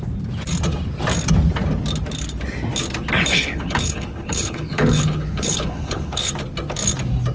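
Hand ratchet wrench clicking in short bursts, roughly every half second, as a bolt on the vehicle's underside is worked tight in repeated back-and-forth strokes.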